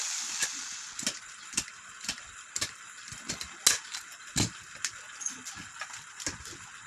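An electric drill's whine dies away, then sharp metal clicks and taps come roughly twice a second as pliers work a small aluminium part.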